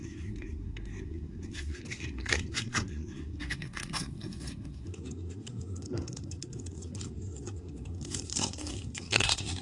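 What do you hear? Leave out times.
Hands handling a pink plastic toy capsule crusted with crystals and sequins.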